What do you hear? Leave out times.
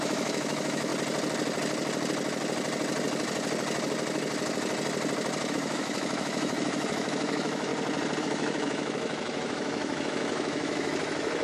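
Engine of a trailer-mounted dewatering pump running steadily at a constant speed, pumping floodwater through its hoses.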